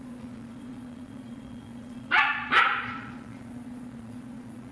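A puppy barking twice in quick succession, about half a second apart, a little over two seconds in; the second bark trails off with some room echo.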